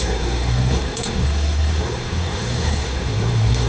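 Computer mouse button clicking: a quick pair of clicks right at the start and another pair about a second in, over a faint low hum.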